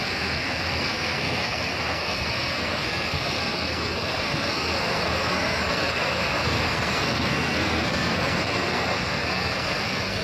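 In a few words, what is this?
floodwater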